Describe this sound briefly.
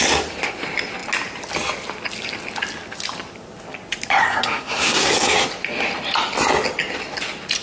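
Close-miked eating: slurping noodles and chewing sauced rice, with a spoon clicking and scraping against a stainless steel bowl.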